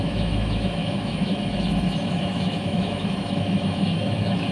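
Electric clipper-blade sharpening machine running with nothing on it, its motor giving a steady hum as the flat grinding disc spins.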